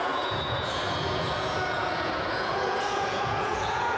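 Basketball game sounds in a large gym hall: the ball bouncing on the hardwood floor amid players' voices, with no single event standing out.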